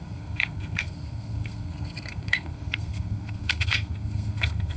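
A Kel-Tec RFB's bolt carrier and bolt being handled and turned over in the hands: a handful of sharp, irregularly spaced metal clicks, with two in quick succession later on, over a faint steady hum.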